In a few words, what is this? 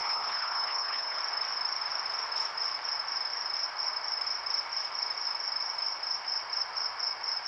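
cricket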